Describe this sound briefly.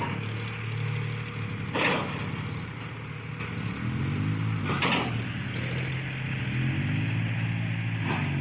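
John Deere tractor's diesel engine running hard under load, its pitch rising and falling as it revs, while working in deep mud.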